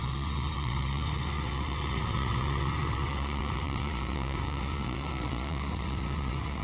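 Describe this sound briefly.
Kubota M6040 SU tractor's four-cylinder diesel engine running steadily under load as it tills a flooded rice paddy into mud.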